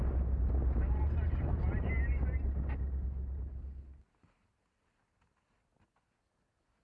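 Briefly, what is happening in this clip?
A 1977 Jeep Cherokee driving on a dirt trail, heard from a camera mounted on its outside: a steady low rumble of engine and road noise with wind on the microphone.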